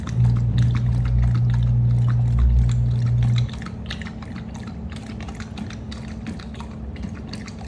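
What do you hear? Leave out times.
Bernese mountain dog lapping water from a pet drinking fountain, a run of quick wet laps and drips.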